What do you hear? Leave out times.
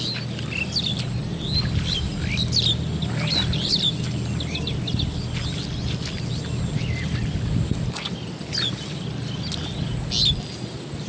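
Small birds chirping.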